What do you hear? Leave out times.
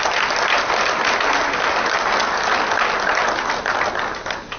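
Audience applauding.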